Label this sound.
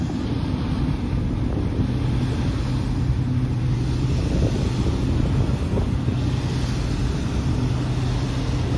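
boat engine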